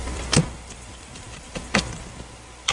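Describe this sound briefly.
Half a dozen faint, scattered clicks and taps of a small precision screwdriver and the small plastic and metal parts of an opened MacBook Pro, as a hinge bracket is unscrewed and lifted out. Between them it is nearly silent.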